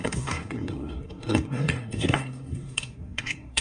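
Scattered small clicks and taps of a hex screwdriver and small screws and nuts being handled against a 3D-printed plastic part, irregular and spread through the few seconds.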